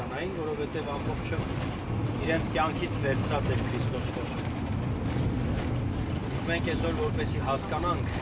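Car driving, heard from inside the cabin: a steady low rumble of engine and road noise, with voices talking in short bursts now and then.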